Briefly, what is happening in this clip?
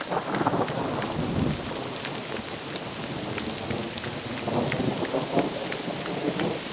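Rain falling with rolling thunder.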